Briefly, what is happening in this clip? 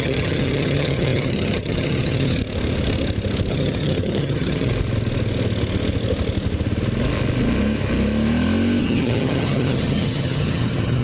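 Quad bike (ATV) engine running steadily close by.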